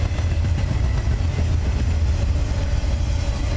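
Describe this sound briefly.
Intermodal freight train rolling past, its double-stack container cars and trailer flatcars running steadily on steel wheels over the rails, a continuous rumble.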